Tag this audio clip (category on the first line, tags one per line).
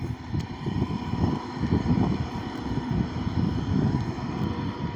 Sound effects > Vehicles
drive
tram
vehicle